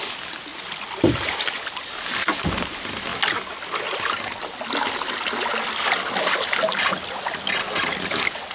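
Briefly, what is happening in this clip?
Canoe paddling: a wooden paddle dipping and pulling through calm water, with swishing and dripping strokes.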